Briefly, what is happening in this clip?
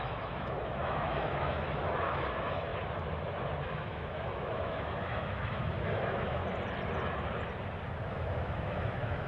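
Boeing 737-400 freighter's CFM56 turbofan engines on final approach, a steady jet noise.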